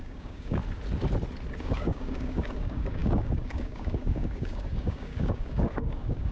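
Wind buffeting the microphone of a camera on a moving mountain bike, with a steady low rumble and frequent irregular knocks and rattles as the bike rides over rough trail.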